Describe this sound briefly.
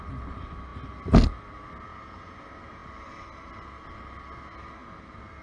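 Motobi BS1 50 cc scooter running at a steady cruise.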